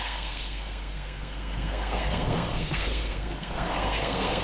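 Land Rover driving through muddy puddles with a steady low engine and road rumble. Water splashes up from the tyres in a surge about two and a half seconds in and again, longer, near the end.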